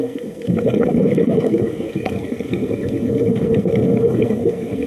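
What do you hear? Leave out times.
Scuba diver's regulator breathing heard underwater.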